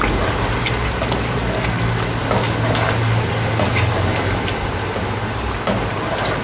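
Wooden spatula stirring thick chicken curry in a nonstick pot: wet stirring sounds with scattered light clicks and scrapes, over a steady low hum.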